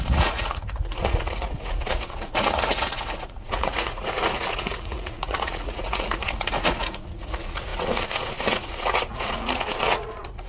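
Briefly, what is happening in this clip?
Plastic snack packets crinkling as they are handled and put up on a shop display.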